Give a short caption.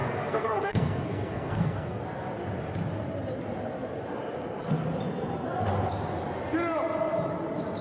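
Basketball being dribbled on a hardwood gym floor during a game, with repeated bounces, short squeaks from sneakers, and voices from players and spectators echoing in the large hall.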